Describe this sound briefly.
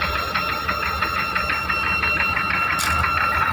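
Home-made 3D printer running a print: its stepper motors give a steady high whine with rapid, even ticking as the print head moves.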